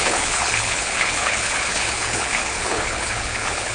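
Sliced onions frying in hot oil tempered with cumin, mustard and nigella seeds in a kadhai: a steady sizzle with scattered small crackles.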